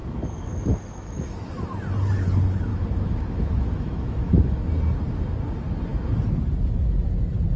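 Low, steady rumble of a moving vehicle, with a few knocks and a louder thump about four and a half seconds in. A brief thin high-pitched tone sounds about half a second in.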